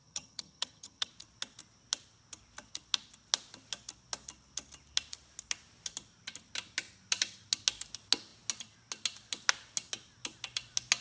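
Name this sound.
ticking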